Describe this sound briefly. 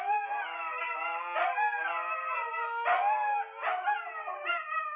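Huskies vocalizing, a long run of short howls, woos and yips that slide up and down in pitch and often overlap.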